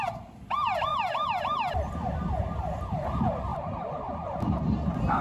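Police motorcycle siren yelping: a short burst, then rapid rising-and-falling wails about three a second, growing fainter after a couple of seconds, over low street noise.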